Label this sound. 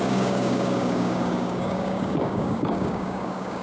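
vehicle engine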